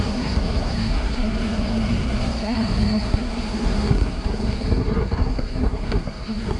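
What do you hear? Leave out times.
3DR Iris+ quadcopter's electric motors and propellers running steadily in flight, recorded from the drone itself: a constant multi-tone whine over a rough rumble of wind on the microphone.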